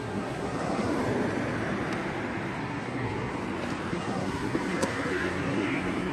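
Motorcycle engines running steadily with road noise, an even drone with no revving or sudden sounds.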